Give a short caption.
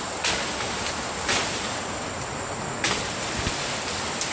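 Dry bamboo leaves and dead brush crackling and rustling in many irregular crunches as people push and step through the undergrowth. A steady high insect drone runs underneath.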